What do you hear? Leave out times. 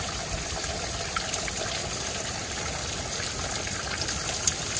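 Spring water trickling and dripping off a rock ledge into a plastic water bottle held under the flow to fill it; a steady, even trickle.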